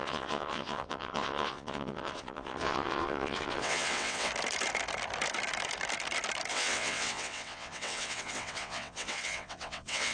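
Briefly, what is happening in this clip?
A stream of small plastic balls rolling and rattling down plastic rain gutters, a corrugated tube and a corrugated sheet: a dense, continuous rumble full of quick clicks as the balls knock against the runs and each other. The sound changes abruptly a few times as the balls move onto a different section.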